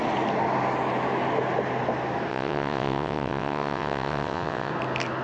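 A steady engine drone under a constant rush of wind noise, fading slightly, with a few light clicks.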